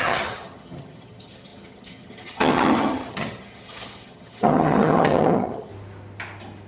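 Kitchen handling noises: knocks and clatters of cupboards and utensils, in three short bursts a couple of seconds apart.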